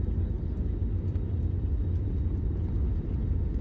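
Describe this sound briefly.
Jet airliner's takeoff roll heard from inside the cabin: engines at takeoff thrust over a steady, deep rumble from the wheels on the runway as the plane accelerates.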